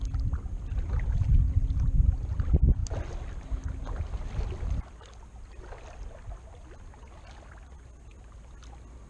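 Kayak paddling: paddle strokes and water against the hull, with wind rumbling on the microphone and a sharp knock about two and a half seconds in. After an abrupt cut about four and a half seconds in, only quieter water sounds with faint ticks remain.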